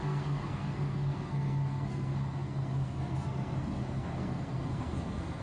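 Bombardier tram running along its track, heard from inside the driver's cab: a steady running drone with a low, even hum.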